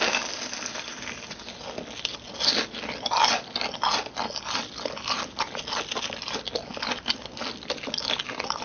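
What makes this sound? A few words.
chewing food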